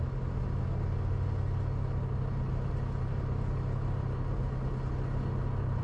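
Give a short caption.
Diesel engine of a semi truck idling steadily, a continuous deep rumble with a faint steady whine above it.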